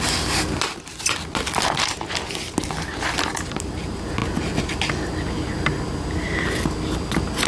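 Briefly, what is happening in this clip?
Toy packaging of paperboard and taped plastic crinkling and tearing as it is cut and pulled apart by hand and with scissors. Several sharp clicks stand out among the crinkling.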